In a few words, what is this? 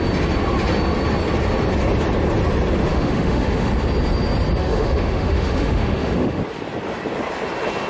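freight train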